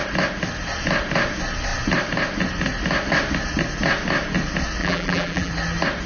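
Rhythmic hand percussion: hard, sharp knocks struck at a steady, even beat of about three a second.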